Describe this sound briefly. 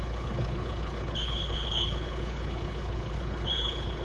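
Steady low rumble and hum of idling vehicle engines.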